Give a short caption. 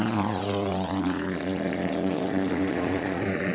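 Heavy diesel buses and trucks driving past in traffic, their engines running, with horns sounding at times. Among them is an Isuzu-built decorated bus.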